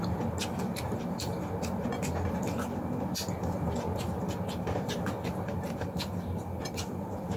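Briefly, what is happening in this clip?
Close eating sounds: scattered small clicks and smacks of chewing and of fingers picking food off a plate.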